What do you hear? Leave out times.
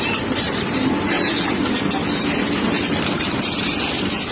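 Engine of a three-bag concrete mixer running steadily, with repeated rasping scrapes of shovels and a rake working through crushed stone.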